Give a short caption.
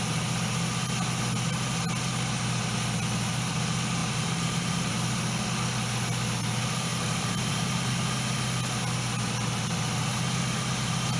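1976 Ford LTD's V8 engine idling steadily while it warms up.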